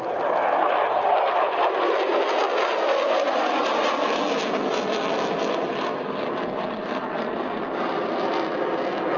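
F-16 fighter's single jet engine, loud and steady as the jet flies a tight pass overhead, with a crackling edge from about three and a half seconds in.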